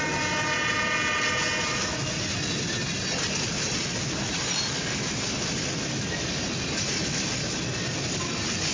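Freight train's hopper cars and boxcars rolling past with a steady rumble of steel wheels on the rails. Near the start a locomotive air horn sounds one chord held for about two seconds.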